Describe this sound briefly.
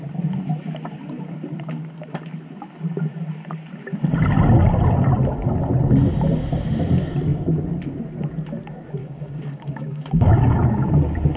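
Scuba diver breathing through a regulator underwater.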